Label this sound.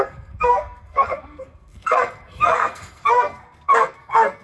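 dog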